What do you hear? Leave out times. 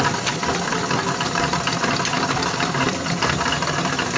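Electric meat grinder switched on and running.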